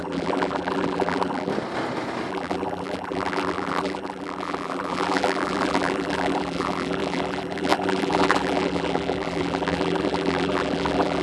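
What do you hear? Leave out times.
Motor scooter's engine running under way on a rough dirt track, with steady wind noise on the microphone and crackly knocks from the bumpy ground.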